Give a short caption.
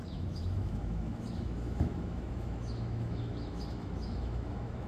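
Birds chirping again and again over a steady low rumble of city traffic.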